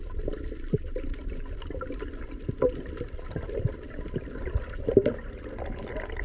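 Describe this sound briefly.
Muffled water sound recorded underwater: an uneven churning and bubbling with scattered small knocks.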